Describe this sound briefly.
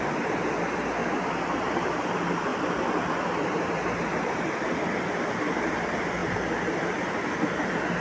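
Steady, unbroken rushing noise with no distinct events.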